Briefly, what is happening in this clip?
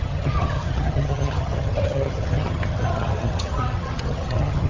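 Footsteps of someone walking on stone paving, a steady stride of shoe strikes, with indistinct voices in the background.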